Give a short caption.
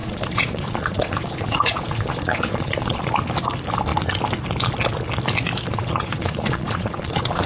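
Broken raw rice poured into boiling tamarind water in a stainless steel pot and stirred with a wooden spatula, with scattered knocks of wood on steel.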